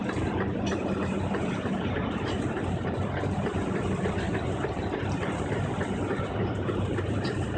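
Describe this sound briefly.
Single-cylinder air-cooled Eicher diesel tractor engine running steadily, its firing strokes beating evenly.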